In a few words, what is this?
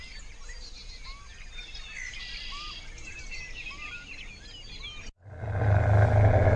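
animal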